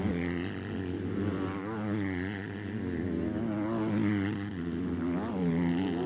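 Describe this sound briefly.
Several motocross bikes' engines revving hard under load as they climb a steep dirt hill, their pitches rising, falling and overlapping.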